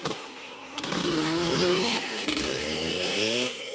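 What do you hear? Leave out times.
Yamaha Blaster's single-cylinder two-stroke engine revving up and dropping off again and again as the ATV is ridden on dirt, with a rapid ticking at lower revs.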